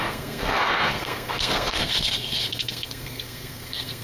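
A rustle, then a run of light clicks and knocks, the loudest about two seconds in: snacks being handled and set onto a mini fridge's wire shelf.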